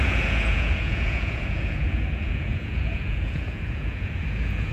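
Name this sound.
engine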